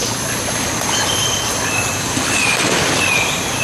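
Forest ambience: a steady high insect drone with a few short, thin bird whistles. There is a sharp click about a second in and a brief crackle near three seconds.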